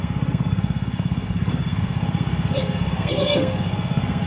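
A small motorcycle or scooter engine idling steadily with an even, rapid pulse. A little after halfway there are two brief, higher-pitched sounds.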